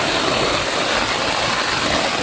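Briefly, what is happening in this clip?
Heavy rain pouring down, a loud steady hiss.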